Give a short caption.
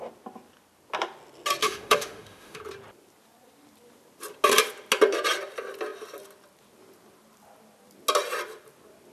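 Utensil clinking and scraping against an air fryer's nonstick basket as cooked fajita filling is served out, in four short bursts of clatter with quiet gaps between.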